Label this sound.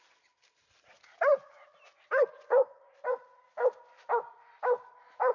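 dog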